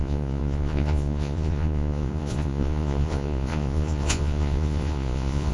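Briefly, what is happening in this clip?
Steady low rumble of a Taiwan High Speed Rail train's passenger cabin while the train runs. A few faint clicks sound through it.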